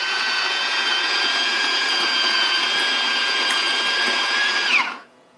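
De'Longhi La Specialista espresso machine's built-in burr grinder grinding a double dose of coffee beans into the portafilter: a steady motor whine over the grinding, which winds down and stops about four and a half seconds in.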